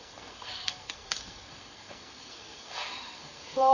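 A few light, sharp clicks and taps from a screwdriver and hand tools being handled on a concrete driveway, spread over the first second and a half.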